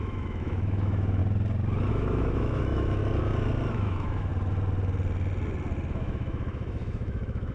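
Off-road motorcycle engine running at low speed, with the revs rising and easing off about one to three seconds in.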